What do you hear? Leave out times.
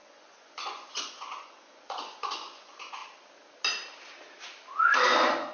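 Spoon knocking and scraping against a ceramic mixing bowl and a tub as ricotta is scooped into the bowl: a run of short taps.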